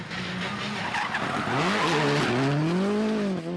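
Suzuki Swift R+ four-wheel-drive rally car, about 280 horsepower, powering through a tight road corner: the engine note climbs and falls twice as the throttle is worked, over a rush of tyre noise, getting louder as the car approaches.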